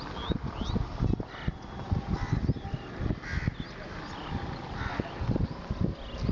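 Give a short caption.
House crows cawing over a busy outdoor background of many short clicks and knocks.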